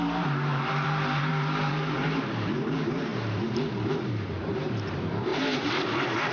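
Monster truck engine revving: it holds a steady pitch for about two seconds, then the revs rise and fall quickly again and again as the throttle is worked. A burst of rougher noise joins it near the end.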